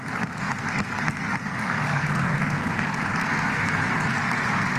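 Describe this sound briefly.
Audience applauding.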